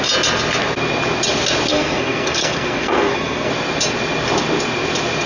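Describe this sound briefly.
Dishes and metal utensils clinking and knocking in a string of sharp, irregular clinks.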